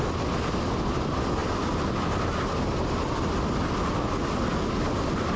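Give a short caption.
MAN LE 280 B 4x4 truck driving at steady speed: an even, low diesel engine drone mixed with wind and road noise.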